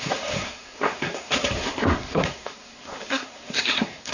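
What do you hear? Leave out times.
A baby goat scrambling on a cushion and floor mats: irregular knocks and scuffles of its hooves and body, with two sharp thumps.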